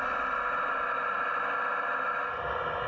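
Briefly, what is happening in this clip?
Steady whine of a 1/14-scale RC hydraulic excavator's electric-driven hydraulic pump running, several fixed pitches held without change.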